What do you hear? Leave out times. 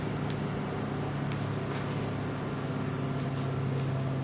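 Fire engine's engine running steadily at a constant speed, driving the pump that feeds the hoses, with voices in the background.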